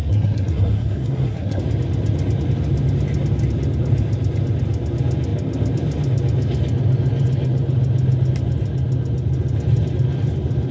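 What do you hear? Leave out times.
Steady low rumble of a passenger train running at speed, heard from on board.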